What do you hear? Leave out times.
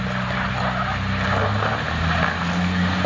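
Volvo TGB 13 6x6 off-road truck's engine running.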